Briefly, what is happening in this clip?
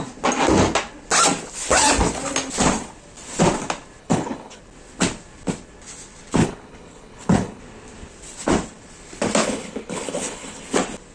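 Hard-shell trolley suitcase being handled and packed: zips run open, knocks and clicks of the plastic shell and handle, and rustling of clothes and the lid's fabric lining, in irregular bursts.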